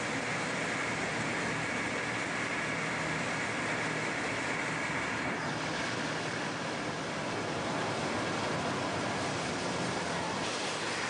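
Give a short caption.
Jute mill drawing and spinning frames running: a loud, steady mechanical din of many machines at once.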